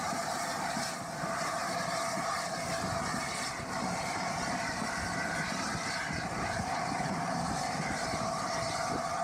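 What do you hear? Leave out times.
LNER A4 class steam locomotive 4498 hauling a train of coaches past, its wheels and the coaches running over the rails in a steady rumble, with wind buffeting the microphone.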